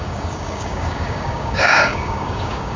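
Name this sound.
sigh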